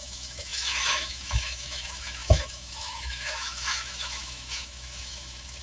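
Rice vermicelli, cabbage and carrot sizzling faintly in a wok, stirred with a silicone spatula in soft scraping strokes, with a light tick about two and a half seconds in. The sound cuts off abruptly near the end.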